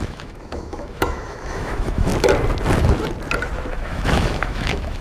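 Two spot-welded sheet-steel strips held in a vise being pried apart with end-cutting pincers: irregular metal clicks, scrapes and creaks as the sheets peel apart. This is a peel test of the spot weld, tearing the weld nugget out of one sheet.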